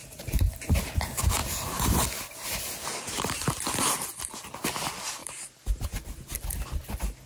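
Small Pomeranian chewing a treat: faint, irregular crunches in a few short clusters.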